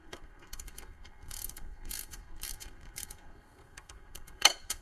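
12 mm ratchet wrench clicking in quick runs as it is swung back and forth to loosen a bolt holding the top mount intercooler, with a louder click near the end.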